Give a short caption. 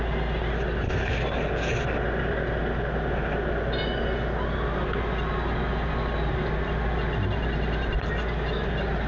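Handheld EMF meter beeping.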